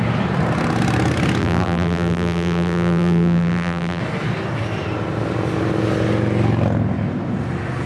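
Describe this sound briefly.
Engines of a long procession of motorcycles passing one after another, a continuous drone whose pitch rises and falls as each bike goes by.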